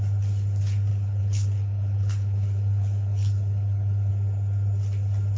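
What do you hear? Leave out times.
A steady low hum throughout, with scattered clicks and taps from pliers and a screwdriver as cable is connected at the exhaust fan's terminals. The fan itself is not running.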